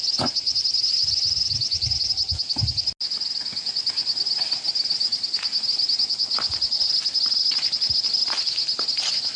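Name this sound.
insects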